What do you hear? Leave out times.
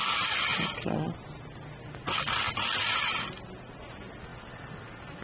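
Small electric drive motor and plastic gearbox of a toy RC car whirring in stop-start runs: three bursts.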